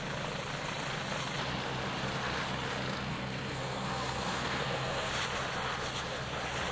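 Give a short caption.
Turbine helicopters running close by, with a steady engine and rotor drone.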